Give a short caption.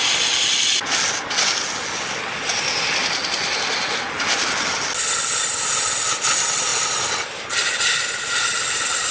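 A long-handled turning tool scraping into a large wood blank spinning on a lathe: a continuous rough, hissing cut whose pitch shifts, changing abruptly several times.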